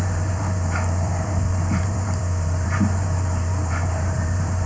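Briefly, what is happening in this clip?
Steady low electrical hum with faint room noise, broken by a handful of soft, faint clicks.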